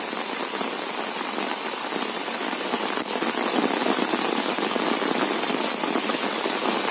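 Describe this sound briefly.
Steady rain pattering on an open umbrella overhead and on the surrounding rice field.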